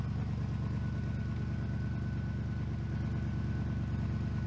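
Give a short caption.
Custom 1957 Ford panel truck's engine idling steadily through its dual exhausts, with no revving.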